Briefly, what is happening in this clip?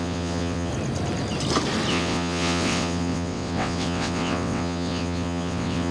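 Outdoor rural ambience: an insect trilling in a steady, fast-pulsing high note, with birds giving many short, downward-sliding chirps. A few faint clicks.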